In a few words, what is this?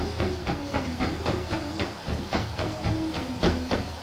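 punching balloon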